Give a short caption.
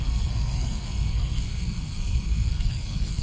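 Steady night chorus of insects and frogs, with a low rumble underneath and a few sharp clinks of spoons on plates.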